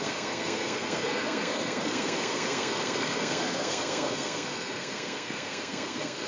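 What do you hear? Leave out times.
Freight cars rolling past close by: a steady rumble and clatter of steel wheels on the rails that swells and eases as the cars go by.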